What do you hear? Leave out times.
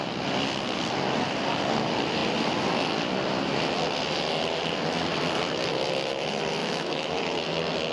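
A pack of racing quad (ATV) engines running hard together on a dirt flat track, with many engine notes rising and falling at once as the riders rev and back off.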